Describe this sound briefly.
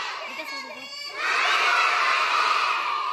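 A class of young children shouting together in unison: two long, loud shouts.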